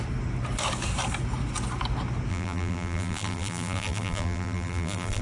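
Light plastic clicks and taps from a plastic scale model tank hull and its tracks being handled and pressed by hand, with one sharper click about half a second in, over a faint low hum.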